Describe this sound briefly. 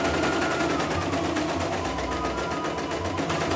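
CNY E900 portable computerised embroidery machine stitching a design: a rapid, steady needle clatter, with a whine that rises, holds and falls back several times.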